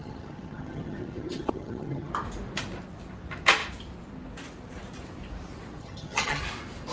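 Cutlery clinking against plates and small steel bowls at a meal: a few scattered sharp clinks, the loudest a little under three and a half seconds in, with a short clatter of them about six seconds in, over a low room murmur.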